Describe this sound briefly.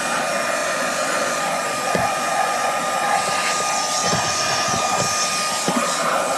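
Vacuum cleaner running steadily with a hose and brush-nozzle wand pushed over car upholstery and door trim.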